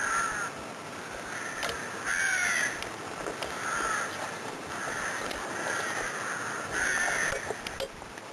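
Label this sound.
bird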